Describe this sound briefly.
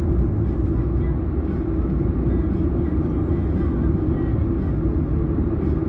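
Steady road and engine noise inside a car's cabin while cruising on a highway at about 80 km/h: a constant low rumble with a steady hum.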